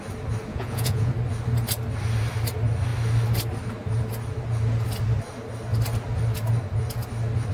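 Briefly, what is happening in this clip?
Broccoli florets being separated from the head, giving crisp cracks and clicks at irregular intervals. A steady low hum runs underneath.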